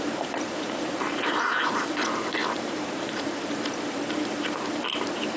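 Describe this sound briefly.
Kitten eating kibble.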